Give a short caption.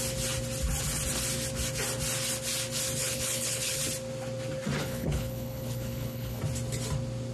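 Hands rolling and rubbing sourdough baguette dough against a countertop: an irregular soft rubbing with a few light knocks.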